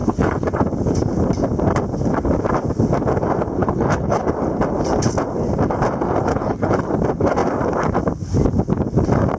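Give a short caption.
Wind buffeting the microphone on the open deck of a sailing ship, a steady, flickering rush of noise with no clear pitch.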